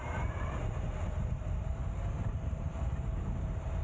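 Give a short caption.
Enduro motorbike engine running while riding on beach sand, mostly buried under heavy wind buffeting on the microphone.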